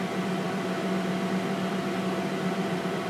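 Steady hum and whir of a running TRS-80 Model 16B computer, mostly its cooling fan, with a low, even drone that does not change.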